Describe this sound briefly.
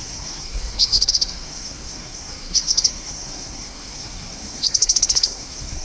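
Steady high-pitched insect chorus.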